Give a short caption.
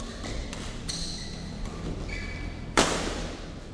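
Badminton rackets hitting a shuttlecock during a doubles rally, with short squeaks of court shoes on the floor.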